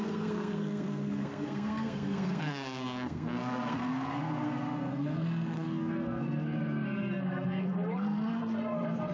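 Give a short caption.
Several bilcross race cars' engines revving hard as they race past, their notes climbing and dropping over and over as the drivers accelerate and lift through the corners.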